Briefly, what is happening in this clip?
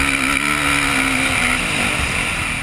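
Motocross dirt bike engine revving up and dropping off again and again as the rider goes through the gears on and off the throttle. Wind rushes over the helmet camera's microphone, with a few sharp knocks along the way.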